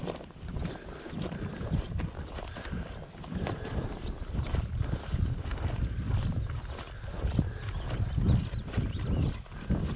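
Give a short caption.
Wind buffeting a body-worn camera microphone in an uneven low rumble that swells and fades, with footsteps on a dirt path as the wearer walks.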